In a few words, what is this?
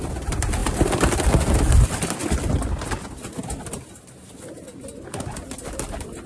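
pigeon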